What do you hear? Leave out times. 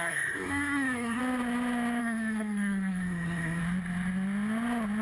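Superbike engine at race pace, recorded onboard. Its pitch climbs in steps as it pulls through the gears.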